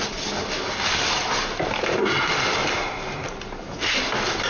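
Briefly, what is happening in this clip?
The paper wrapping of a bouquet of flowers rustling and crinkling as it is handled and lifted, in irregular spells with sharp crackles.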